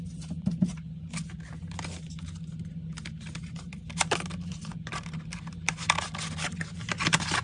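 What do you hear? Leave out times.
Clear plastic protective film being peeled and pulled off the back glass of an iPhone 11, crackling and tearing irregularly.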